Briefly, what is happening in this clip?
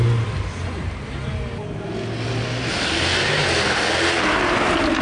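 Two sports cars driving past.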